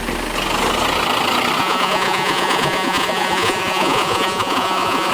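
1999 Hummer H1's diesel engine idling as the truck crawls slowly over rough ground, a steady rough running sound.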